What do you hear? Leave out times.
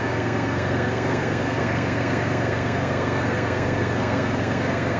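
ATV engine running steadily under way.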